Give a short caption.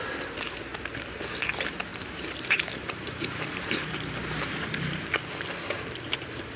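Eating by hand: scattered soft clicks and smacks of fingers working rice and mutton curry on a plastic plate and of chewing, over a steady high-pitched trill.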